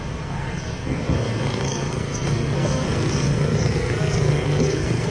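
Car engine idling with a steady low hum that grows slightly louder, with faint high chirps repeating about twice a second above it and a couple of light knocks near the end.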